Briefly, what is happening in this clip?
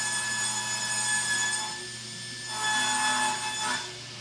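Powermatic table saw running steadily while a large sheet is pushed through the blade.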